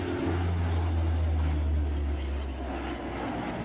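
Four-turboprop engines of a Lockheed CP-140 Aurora in a flypast: a low propeller drone over a broad rushing engine noise. The drone drops in pitch about half a second in and fades near the end as the aircraft passes and moves away.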